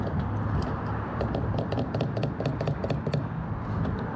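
Quick run of sharp metallic clicks, about eight a second for two seconds, from a gas pump fuel nozzle being worked as fueling finishes, over a steady low hum.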